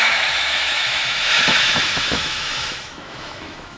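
A long, breathy exhale, with three faint pops about halfway through: neck joints cracking during a chiropractic neck adjustment.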